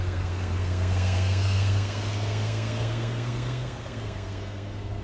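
Jet engine noise from a Boeing 767-300ER departing at takeoff thrust: a steady low rumble under a broad rushing noise that swells a second or two in and then fades as the airliner climbs away.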